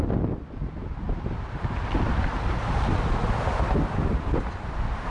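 Wind buffeting the microphone over the steady hiss of road traffic, with a car passing close by around the middle, its tyre noise swelling and then easing off.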